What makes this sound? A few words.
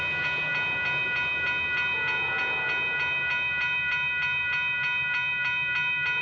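train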